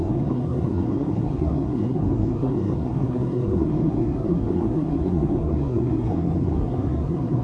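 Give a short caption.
Steady low cabin rumble of a Boeing 737-800 in flight on approach, heard from a window seat beside the wing: airflow over the fuselage and the hum of its CFM56-7B engines, even throughout with no changes.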